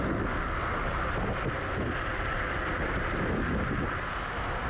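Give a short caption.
Wolf Warrior dual-motor electric scooter's motors whining as it rides.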